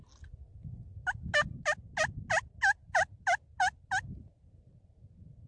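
Hand-operated turkey call run through a string of about ten yelps, roughly three a second, starting about one and a half seconds in. It sounds crappy because the call is cold from sitting in the truck.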